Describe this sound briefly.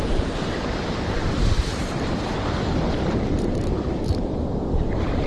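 Ocean surf washing over the shore and around the angler's legs, with wind on the microphone.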